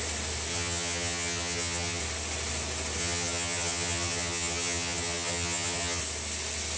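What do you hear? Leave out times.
Large band sawmill running steadily, its blade cutting through a big trembesi (rain tree) log: a constant low machine hum under a sawing hiss.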